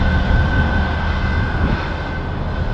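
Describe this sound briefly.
Heavy truck's diesel engine idling steadily while the air system recharges the low air tanks.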